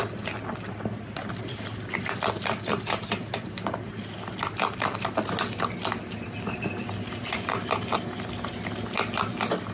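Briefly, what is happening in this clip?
Whippet eating kibble and dried strips from a bowl: crunching and chewing in irregular runs of short, sharp crunches.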